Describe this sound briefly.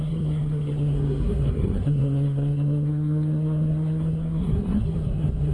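Yamaha R1's inline-four engine running under way, its pitch holding.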